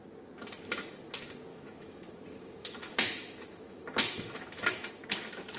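Jumper-cable banana plugs and an oscilloscope probe being handled and plugged into a trainer panel: about seven sharp, scattered clicks and clacks, the loudest about three seconds in, over a faint low hum.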